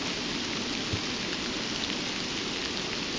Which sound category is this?
Soundscapes > Nature